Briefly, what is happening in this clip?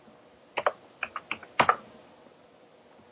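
Computer keyboard typing in two short bursts of quick keystrokes.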